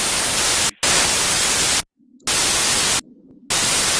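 Loud white-noise static in four blocks that start and stop abruptly, with short near-silent gaps between them. It is laid over the lecturer's voice to mask his words, bleeping out secret marked-card details.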